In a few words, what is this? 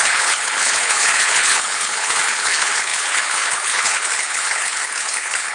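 applause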